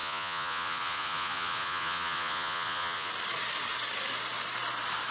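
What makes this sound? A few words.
domino joiner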